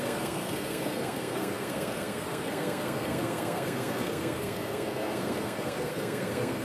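HO-scale narrow-gauge diesel locomotive model running across the layout, an engine-like running noise mixed with a steady murmur of voices.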